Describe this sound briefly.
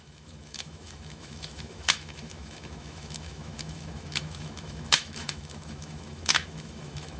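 Wood fire of stacked logs crackling: a steady low rumble with sharp pops at irregular intervals.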